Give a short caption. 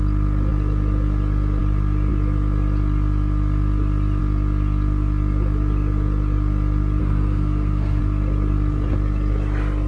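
Steady mechanical hum of running aquarium equipment, most likely the tank's filter pump.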